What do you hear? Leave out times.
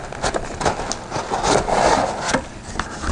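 Packing peanuts and paper rustling and rubbing against the inside of a cardboard box as hands dig through it, with many small crackles and a couple of sharper clicks.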